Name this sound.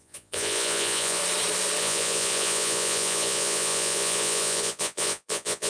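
blender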